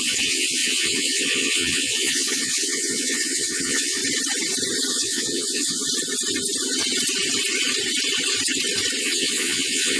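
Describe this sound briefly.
Mixed vegetables (broccoli, green beans, bell peppers, mushrooms) sizzling steadily in oil in a nonstick frying pan, with faint scattered crackles, as their moisture cooks off.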